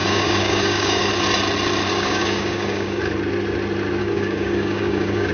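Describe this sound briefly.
Wood lathe motor humming steadily while a spindle gouge cuts the spinning oak handle blank.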